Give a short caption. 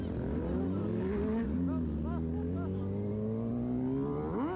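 Motorcycle engines revving and riding past, their pitch rising and falling over and over.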